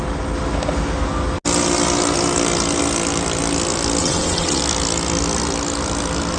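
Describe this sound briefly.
ASP 91AR model glow engine of an RC aerobatic plane running in flight with a steady propeller drone.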